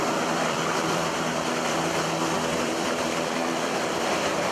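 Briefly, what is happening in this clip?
LCAC air-cushion landing craft running at close range as it crosses the beach, a loud steady noise of gas turbines, lift fans and ducted propellers with several steady tones over a hiss of blown air and sand.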